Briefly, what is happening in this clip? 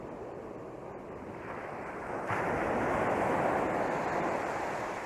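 Ocean surf: waves breaking and washing up a sandy beach as a steady rush that swells and ebbs.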